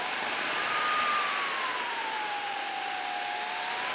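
Radio-controlled model jet's engine running on the ground, heard up close: a steady rushing noise with a whine that slowly rises and falls in pitch, topped by a very high whistle.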